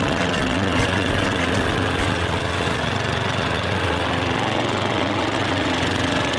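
Riding lawn mower engine running steadily, fading out over the last second.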